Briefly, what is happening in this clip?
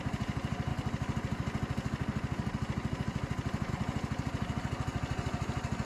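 Small boat motor running steadily at constant speed, heard from aboard a narrow wooden boat moving along a river.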